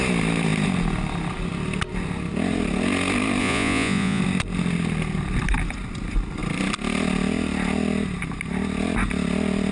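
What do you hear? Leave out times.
Kawasaki dirt bike engine revving up and easing off again and again as it is ridden hard along a rough trail, with sharp knocks and clatter from the bike over bumps.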